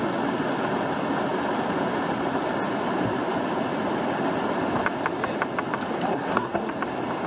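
Whitewater of a river surf wave rushing steadily. From about five seconds in, a run of light, quick ticks or small splashes joins in.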